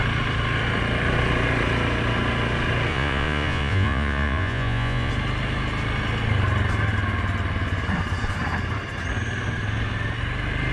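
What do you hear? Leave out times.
2019 Suzuki KingQuad 750 ATV's single-cylinder engine running steadily as the quad rides along a dirt trail, with a few brief knocks.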